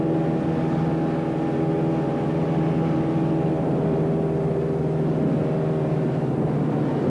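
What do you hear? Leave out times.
Motorboat engine running steadily at speed, with wind buffeting the microphone and water rushing past the hull.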